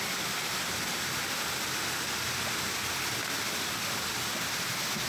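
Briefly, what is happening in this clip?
Steady, even rush of a waterfall and its stream.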